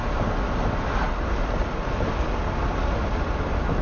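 Wind rushing over the open cockpit of a Chrysler Crossfire roadster driving with its top down, buffeting the microphone, with road and engine noise beneath; steady throughout.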